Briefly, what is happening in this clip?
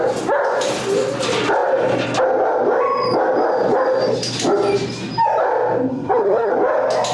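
Kennelled shelter dogs barking and yipping almost without pause, echoing off the steel kennels and hard walls.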